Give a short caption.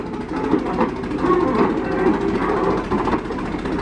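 Engine of a 1917 Holt 120 crawler tractor running steadily at a fast idle while the tractor stands in place.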